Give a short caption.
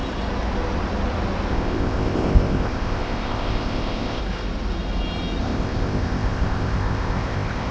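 Road traffic noise from dense, slow-moving city traffic: a steady low rumble of car engines and tyres.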